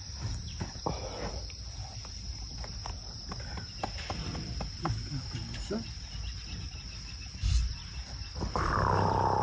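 Crickets chirring steadily, with scattered light footsteps and clicks in sand; about eight and a half seconds in, a young African elephant gives a short loud call lasting about a second and a half, the loudest sound here.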